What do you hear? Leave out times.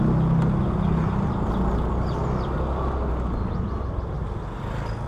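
Motorcycle engine running steadily at low road speed, heard from the bike itself, with road and wind noise.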